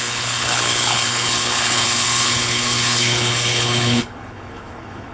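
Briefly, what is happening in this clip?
Electric arc of a homemade arc furnace buzzing and crackling with a strong mains hum as it melts cobalt powder into a bead.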